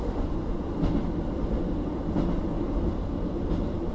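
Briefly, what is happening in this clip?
Interior running sound of a KiHa 40 1700-series diesel railcar under way: the steady rumble of the diesel and the wheels on the rails, with a steady run of clicks as the wheels pass over rail joints.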